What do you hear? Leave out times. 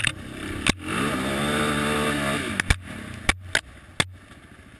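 Quad (ATV) engine running at riding speed along a rough dirt trail, with frequent sharp knocks and rattles.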